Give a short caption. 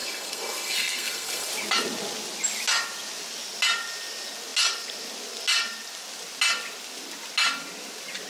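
Hammer strikes while wire mesh fencing is fixed to trees: a run of quick, sharp taps.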